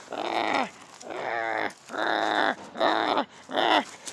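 A puppy growling in tug-of-war play over a rope toy: five short growls of about half a second each, with brief pauses between.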